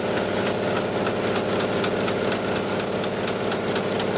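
Hightex computerised pattern sewing machine running, stitching lashing-strap webbing held in its clamp frame: a steady mechanical whir with fast, faint ticking.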